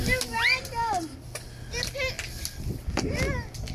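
Indistinct talking and high-pitched exclamations from children and adults, over a low steady rumble.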